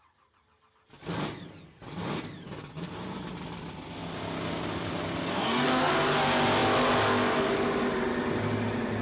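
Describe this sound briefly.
Lawn mower engine.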